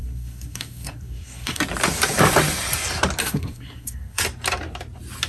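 Irregular clicks and taps from handling at a Brother sewing machine as a pinned fabric strip is set under the presser foot, busiest about one and a half to two and a half seconds in.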